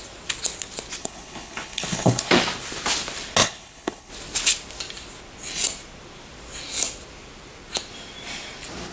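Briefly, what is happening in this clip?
Scissors snipping in short, sharp, irregular snips, a dozen or more, some coming in quick clusters.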